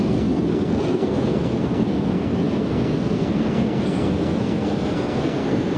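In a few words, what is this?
diesel locomotive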